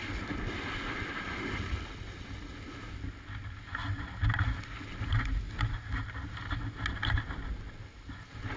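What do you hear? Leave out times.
Wind buffeting the microphone of a body-mounted action camera while touring skis run and scrape over snow, an uneven rumbling hiss.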